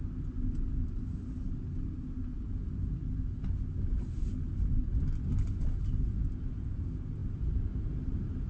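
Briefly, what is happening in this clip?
Car driving at low speed, heard from inside the cabin: a steady low rumble of engine and tyres on the road, with a few faint ticks.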